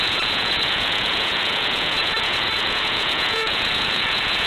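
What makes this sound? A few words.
static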